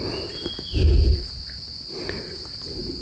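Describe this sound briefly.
Steady high-pitched drone of insects in a rubber plantation.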